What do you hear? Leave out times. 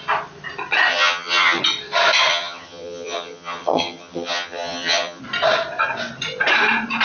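China plates and cutlery clinking as used dishes are collected and stacked on a tray, with a fork scraping on a plate; the clinks come irregularly throughout.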